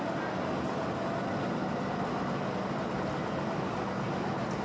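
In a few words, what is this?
traffic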